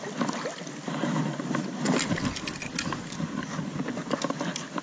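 Stream water splashing and sloshing while a hooked brook trout is fought on a spinning rod, with two sharp knocks about two and three seconds in.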